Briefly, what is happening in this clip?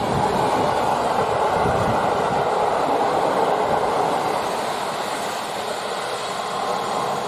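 Intercity passenger coaches rolling past at speed on the near track.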